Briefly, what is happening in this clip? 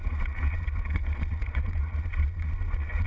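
Mountain bike, a Trek Superfly 29er, rattling and clicking over rocky dirt trail, heard through a GoPro with a heavy, steady wind rumble on its microphone.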